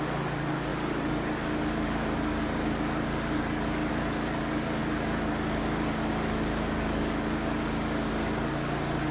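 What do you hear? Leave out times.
Woodmizer LT15 band sawmill running steadily, its engine under load as the band blade cuts through a pine log, described as cutting like butter.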